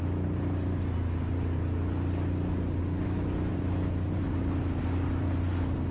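Yamaha WaveRunner jet ski engine running steadily at trolling speed, a constant low drone over the rush of water from the wake.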